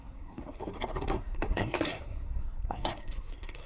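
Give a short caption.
Screwdriver scraping and prying at the thin steel can of a cylindrical lithium-ion cell.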